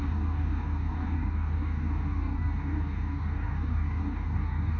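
A steady low hum with an even, faint rumbling noise under it.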